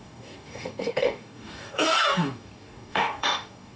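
Kitchenware clinking as a glass measuring cup of flour is emptied into a mixing bowl: soft knocks in the first second or so, a louder short rough sound about halfway, and two sharp ringing clinks a little after three seconds in.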